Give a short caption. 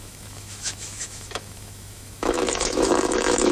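A man urinating into a papakha (fur hat).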